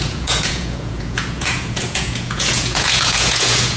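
Plastic Quest Bar wrapper crinkling in the hands: a few short rustles, then a denser, louder crinkling near the end.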